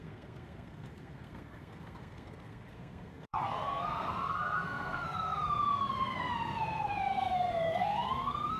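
Low street traffic noise, then after a sudden break a fire engine siren wailing, its pitch rising and falling slowly twice.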